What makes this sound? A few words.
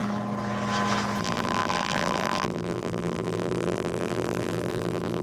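helicopter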